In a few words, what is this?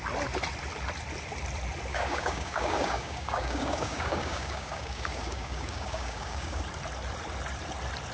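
stream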